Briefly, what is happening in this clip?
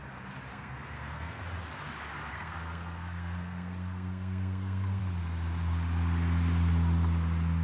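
A road vehicle driving past close by.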